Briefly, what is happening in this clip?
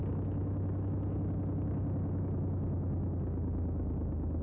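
Off-road mud-bog truck engine running very loud.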